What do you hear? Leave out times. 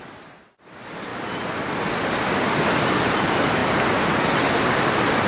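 Fast mountain river rushing steadily over rocks.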